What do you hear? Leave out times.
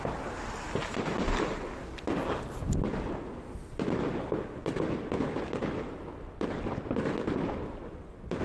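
Fireworks going off all around: a constant run of sharp bangs and pops at uneven intervals, some coming in quick clusters.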